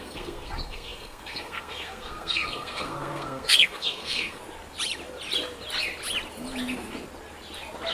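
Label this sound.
birds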